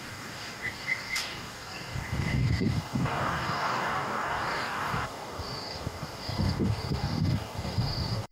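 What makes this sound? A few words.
insect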